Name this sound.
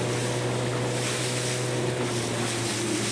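motorboat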